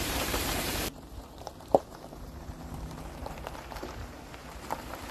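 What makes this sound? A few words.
rain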